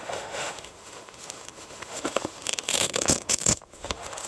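Nylon fabric and webbing of a Maxpedition Remora gear bag rustling and crinkling as it is turned over in the hands, in uneven bursts that are loudest about three seconds in.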